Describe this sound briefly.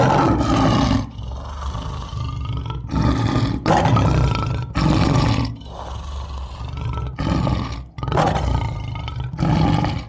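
A male lion roaring in a long bout of deep roars and grunts with short pauses between them.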